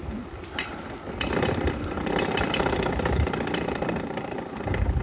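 Bicycle being ridden over a tarmac path, rattling and clicking irregularly from about a second in as it jolts over the surface; a low rumble comes in near the end.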